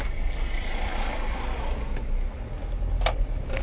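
Road traffic noise: a steady low rumble with a broad swell of hiss about a second in, like a vehicle going past.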